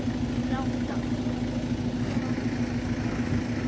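Small automatic scooter engine running steadily at low speed, holding one even pitch, with a brief voice just under a second in.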